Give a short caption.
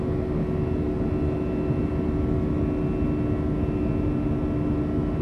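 Airbus A320 jet engines heard inside the cabin during the climb after takeoff: a steady, even drone with a constant hum of held tones.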